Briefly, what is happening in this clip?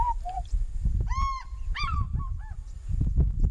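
African fish eagle calling: two runs of ringing yelps.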